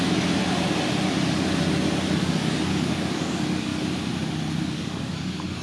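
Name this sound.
vehicle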